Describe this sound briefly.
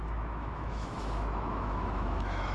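Urban street ambience.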